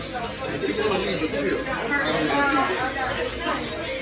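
Indistinct chatter: several people talking at once, none of it clear words.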